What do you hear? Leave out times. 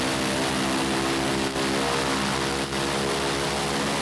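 The right-hand Shvetsov ASh-82T fourteen-cylinder radial engine of an Ilyushin Il-14T running with its propeller turning.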